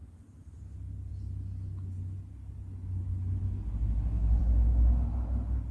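A low rumble that swells over a few seconds and is loudest about four and a half seconds in.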